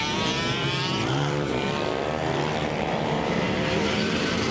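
Several scooter and motorbike engines revving hard together as they pull away from a drag-strip start line, with a Harley-Davidson bagger in the pack. One engine's pitch sweeps up and back down about one and a half seconds in.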